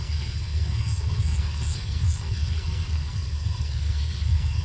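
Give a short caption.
Wind rumbling on the microphone outdoors.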